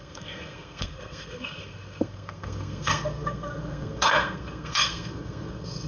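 A can of cream of mushroom soup being emptied into a metal cooking pot: three sharp metal knocks, the first about three seconds in and the last two close together near the end, after a few faint clicks.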